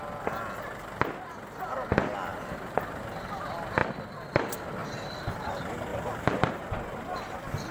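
Fireworks going off in a string of sharp bangs, about one a second at uneven intervals. Crowd chatter runs underneath.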